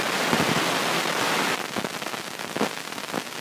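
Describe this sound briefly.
Steady hiss of noise heard inside a moving car's cabin.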